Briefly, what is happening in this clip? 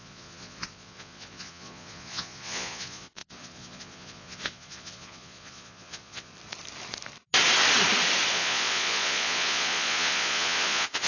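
Dry brush and branches burning, crackling with many sharp pops.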